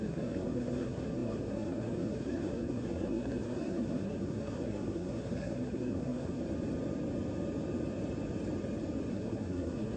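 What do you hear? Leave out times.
Steady low rumble of a large jet's turbofan engines in cruise, heard from inside the cabin.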